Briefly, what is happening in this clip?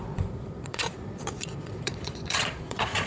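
Cardboard model-kit box being handled against a wooden tabletop.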